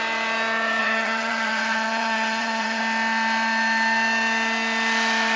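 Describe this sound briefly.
Petrol-engined radio-controlled scale Robinson R22 helicopter in flight.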